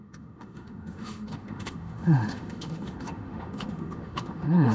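A person chewing a crispy fried chicken wing with a honey hot glaze, the crust crackling and clicking in small, irregular bites. Twice, about two seconds in and again near the end, a short falling "mm" of approval is heard.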